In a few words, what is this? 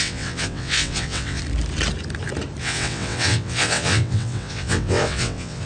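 slime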